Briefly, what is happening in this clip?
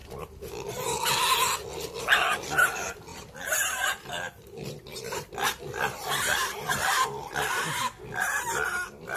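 A pen of pigs grunting, many short, overlapping, irregular calls.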